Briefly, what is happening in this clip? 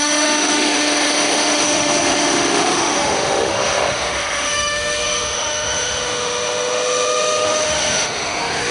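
RC model helicopter flying overhead, its motor and rotor making a steady whine of several tones.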